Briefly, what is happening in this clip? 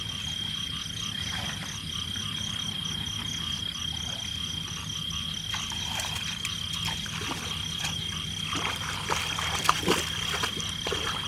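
Chorus of frogs and insects calling in a flooded field.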